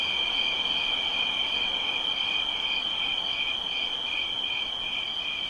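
Insects, crickets by their sound, chirring faintly: a steady high trill with a second, pulsing trill just below it.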